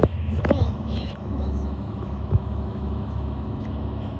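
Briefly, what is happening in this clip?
Garbage truck's engine running with a steady low hum while it lifts a dumpster, with scattered sharp clanks and knocks.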